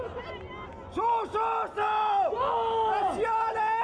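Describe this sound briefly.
Spectators' voices shouting close by.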